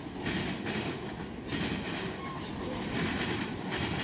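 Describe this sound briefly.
Freight train's boxcars and gondola cars rolling past close by: a loud, steady rumble of steel wheels on rail with a regular clickety-clack as the wheels cross rail joints.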